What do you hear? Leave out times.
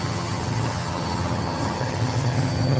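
A farm tractor's diesel engine running hard under load while pulling the weight sled, with a steady high whine over the engine note.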